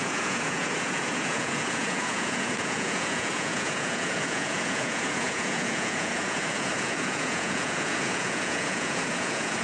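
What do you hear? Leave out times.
Water pouring over a low river dam's spillway: a steady, even rush with no let-up.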